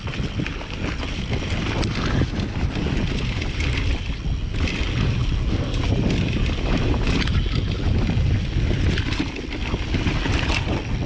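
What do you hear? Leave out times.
Wind rushing over the camera microphone as a mountain bike descends a dirt trail, its Maxxis DHF tyres rolling on the dirt and the bike rattling and clicking over bumps.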